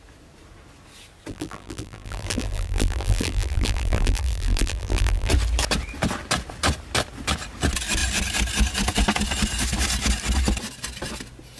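Rapid strikes, a few a second, of a short-handled digging tool chopping into packed earth inside a narrow tunnel, muffled with a deep boom under them, along with loose dirt scraping and falling.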